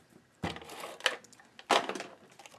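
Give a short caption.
Hands handling paper and plastic craft tools on a cutting mat: irregular clicks, taps and short rustles of paper.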